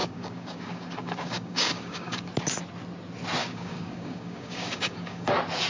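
Handling noises: scattered rustles and knocks of a ballistic gel block and black plastic bag being moved, with a sharp knock about two and a half seconds in and a louder one about five and a half seconds in, over a steady low hum.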